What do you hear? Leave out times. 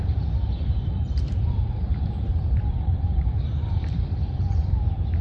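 Outdoor park ambience: a steady low rumble throughout, with faint bird chirps and calls scattered over it.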